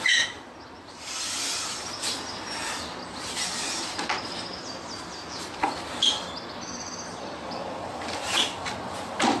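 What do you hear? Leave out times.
Feet stepping, stamping and landing on wooden deck boards during a martial arts form: a series of sharp knocks and thuds.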